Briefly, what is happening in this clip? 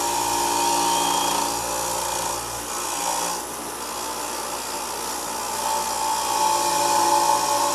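Bench grinder with a brass wire wheel running and scrubbing carbon off a Toyota 1FZ-FE engine valve, the valve held against it in a cordless drill.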